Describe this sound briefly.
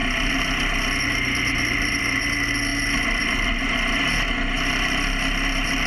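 KTM 990 Adventure R's V-twin engine running steadily under way, its pitch stepping up and down as the throttle and gears change.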